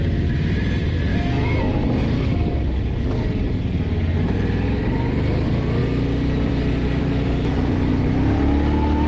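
Quad ATV engine running steadily while riding across sand, with a dense low rumble; the engine note rises a little near the end.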